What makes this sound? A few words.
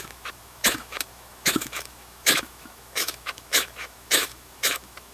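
campfire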